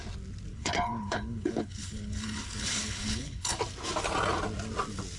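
Metal cooking utensils clinking against pots and an iron griddle over a wood fire: a few sharp clinks, some ringing briefly. There is a stretch of hissing in the middle.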